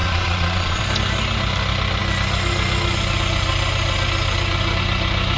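Diesel engine of a Case backhoe loader running steadily with an even low throb while its backhoe arm digs into scrub.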